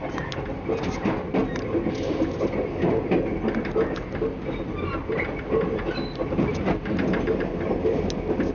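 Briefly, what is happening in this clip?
Passenger train running over station points and rail joints, heard from the last car: a steady rumble broken by irregular wheel clicks and knocks.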